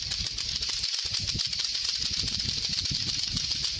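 Several lato-lato (clackers: two plastic balls on a string) clacking at once, their rapid, overlapping clicks merging into a dense, continuous clatter.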